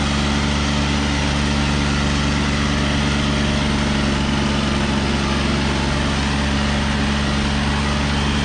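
John Deere 5045 tractor's turbocharged diesel engine running steadily, its pitch holding constant.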